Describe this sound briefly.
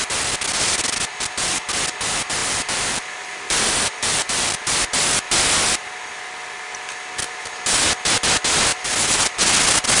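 Airbrush hissing in short, irregular bursts as the trigger is pressed and released, over a faint steady hum.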